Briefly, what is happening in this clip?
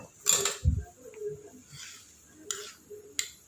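Steel spoon stirring spice powders into water in a small stainless-steel bowl.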